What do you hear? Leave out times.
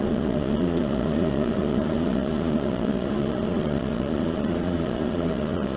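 Steady road and engine noise heard inside a car's cabin while driving at an even speed on asphalt: a continuous low rumble of tyres and engine that stays level throughout.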